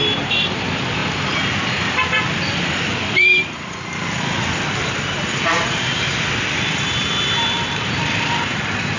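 Busy street traffic: motorbikes and a bus running amid crowd voices, with vehicle horns tooting several times, the loudest a short high toot about three seconds in.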